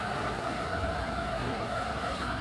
inside the museum - exhibition nam june paik award 2010.
installation of 3 16 mm movie projectors by artist Rosa Barba
soundmap d - social ambiences, art spaces and topographic field recordings